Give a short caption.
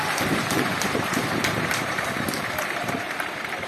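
Large outdoor crowd applauding.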